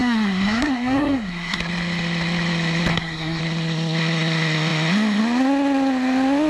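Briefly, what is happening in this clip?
Small two-stroke nitro glow engine of an HPI RS4 3 two-speed RC touring car, heard close up from a camera mounted on the car.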